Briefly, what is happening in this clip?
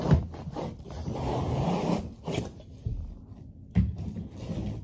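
Carpet being trimmed and tucked into the gap along the baseboard with hand tools: repeated scraping, rubbing and short sharp knocks.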